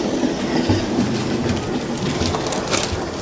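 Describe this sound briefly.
Recorded sound of a running train played through exhibition loudspeakers: a steady rumble with occasional short clicks.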